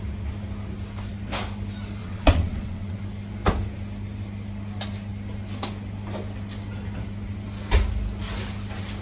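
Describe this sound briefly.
Hands slapping and patting flatbread dough to stretch it for the tannour.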